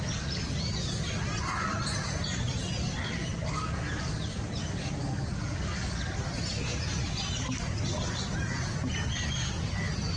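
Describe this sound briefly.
Wild birds calling.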